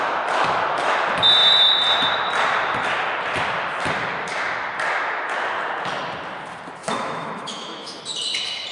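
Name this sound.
clapping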